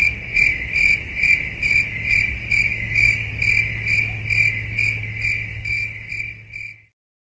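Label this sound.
cricket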